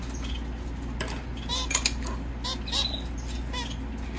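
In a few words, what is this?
zebra finch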